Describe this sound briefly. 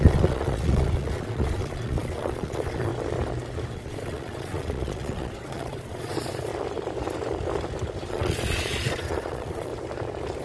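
A bicycle being ridden, with rattling and rough noise across the microphone as it moves over the pavement.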